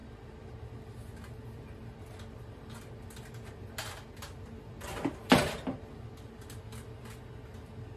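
Plastic clicks and knocks as the front casing of a wall-mounted Daikin air conditioner is unclipped and pulled off, with a cluster of louder knocks about five and a half seconds in, over a faint steady hum.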